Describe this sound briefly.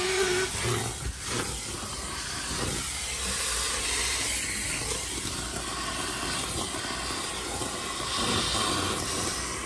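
Car wash vacuum hose sucking dust from a car's carpet and seats.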